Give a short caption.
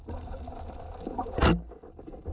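Underwater sound during a night spearfishing dive: water moving and gurgling over a low rumble.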